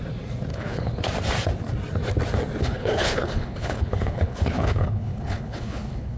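Cardboard shipping box being handled: faint, irregular rustling and scraping of the lid and flaps, with a few light clicks and knocks.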